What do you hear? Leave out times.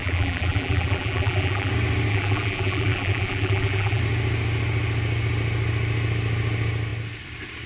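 Heavy railway track-renewal machinery at work.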